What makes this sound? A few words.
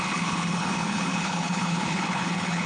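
machine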